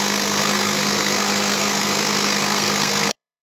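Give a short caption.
Old Brother single-needle industrial sewing machine running steadily at speed on a test run after its oil pan and oil filter were cleaned: a steady mechanical whirr over a low hum, which the owner judges no longer very noisy.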